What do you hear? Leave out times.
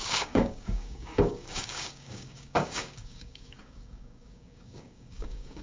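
A sealed trading-card box being opened by hand: wrapper and cardboard tearing, crinkling and rustling, broken by short sharp knocks and scrapes as the box and the metal card tin inside it are handled.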